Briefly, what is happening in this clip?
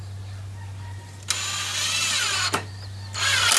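Cordless drill driving into timber framing.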